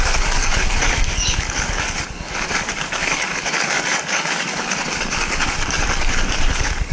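Brown paper bag being shaken hard with pieces of flathead tail and plain flour inside, a rapid crackling rustle of paper as the fish is coated in flour. It eases off about two seconds in and picks up again for a couple of seconds near the end.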